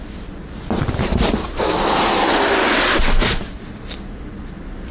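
Cardboard packaging being handled: a few light knocks, then about a second and a half of scraping and rubbing as a hardcover book is slid out of its foam-lined cardboard box, with a dull bump near the end.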